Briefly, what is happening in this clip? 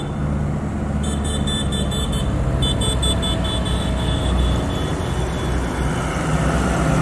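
Heavy city traffic at a busy intersection: a steady rumble of car and truck engines.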